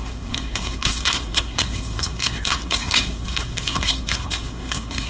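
Tarot cards being shuffled by hand: a quick, irregular run of soft card flicks and snaps, one sharper snap about three seconds in.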